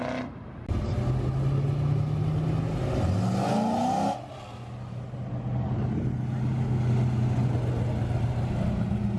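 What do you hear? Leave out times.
Several performance car engines revving and accelerating away one after another, each engine note climbing in pitch as the car speeds up, with a few abrupt breaks between the cars.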